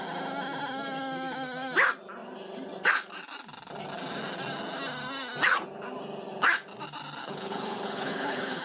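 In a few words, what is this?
dog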